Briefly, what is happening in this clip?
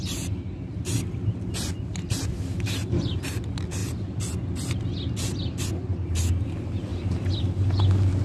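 Aerosol spray-paint can: its mixing ball rattles briefly as the can is shaken.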